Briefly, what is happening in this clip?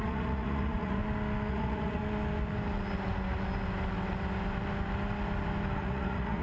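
Multirotor drone's electric motors and propellers droning steadily, heard from the camera on the drone itself, with wind rumble and a thin high whine underneath.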